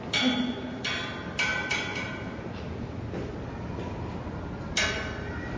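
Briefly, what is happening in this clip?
A series of sharp clicks, each with a brief ring: a few in quick succession early on and single ones later, over a low background murmur.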